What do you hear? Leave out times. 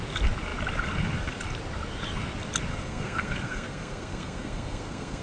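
A double-bladed kayak paddle dipping and pulling through calm water in a slow, even rhythm of soft splashes.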